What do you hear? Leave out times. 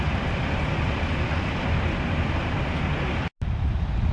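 Steady low vehicle-engine rumble mixed with wind buffeting the microphone.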